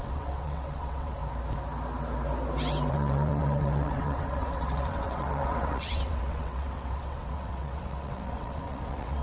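Chickadees giving short, high chirps scattered throughout, with two brief harsh, buzzy calls about three and six seconds in and a quick run of ticks between them. A low, steady hum runs underneath.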